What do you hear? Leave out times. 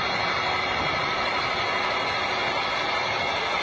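Horizontal DTH (down-the-hole) rock drilling rig drilling into rock, with the electric-motor drive turning the drill rod as it feeds forward. It makes a loud, steady, unbroken mechanical noise.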